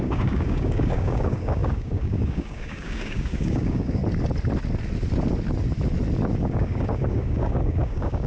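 Wind buffeting a helmet- or chest-mounted action camera's microphone while a mountain bike descends a gravel trail at speed, over a steady clatter of tyres on loose gravel and rattling bike parts. The wind noise eases briefly about two and a half seconds in.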